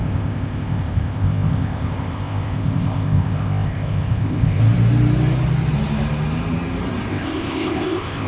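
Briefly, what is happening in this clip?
Historic sports cars accelerating past one after another, among them a classic Porsche 911 with its air-cooled flat-six, the engine pitch rising as each pulls away.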